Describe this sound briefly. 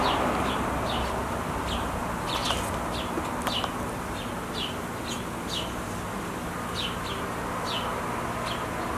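House sparrow chirping.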